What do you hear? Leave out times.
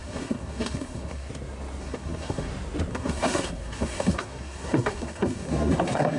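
Handling noise: jacket fabric rustling and rubbing right against the microphone, with a few sharp knocks and clacks as a long pole is handled.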